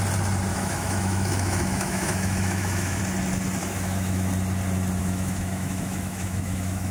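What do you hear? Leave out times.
Kubota DC-70 rice combine harvester's diesel engine running steadily under load while it cuts and threshes rice.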